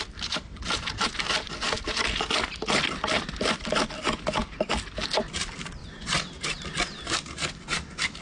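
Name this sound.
bark scraping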